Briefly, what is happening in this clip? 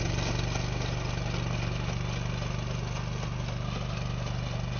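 Swaraj Code small ride-on tractor's diesel engine running steadily under load as it pulls a rear rotary tiller through the soil.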